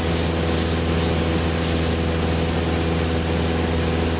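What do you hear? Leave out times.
Light propeller aircraft's engine and propeller heard from inside the cabin: a steady, unbroken drone in level flight.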